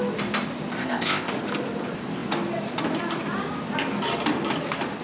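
Metal clanks and clicks of a wire fish-grilling basket and steel tongs knocking against a ceramic platter as the basket is opened and lifted off a grilled fish, with indistinct kitchen voices behind.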